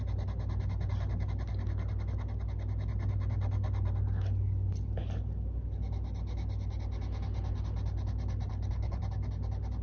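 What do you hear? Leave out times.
Caran d'Ache Luminance colored pencil scribbling rapidly back and forth on paper, pressed down hard to lay down a solid swatch. A steady low hum sits under it.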